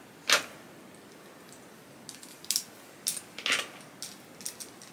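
Hands handling small plastic toy packaging: one sharp click about half a second in, then a run of small clicks and crinkles.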